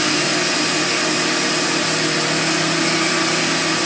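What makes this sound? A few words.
sander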